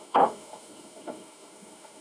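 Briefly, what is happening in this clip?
Handling noise: a few short clicks and knocks as small powder-gun parts and a plastic parts bag are handled.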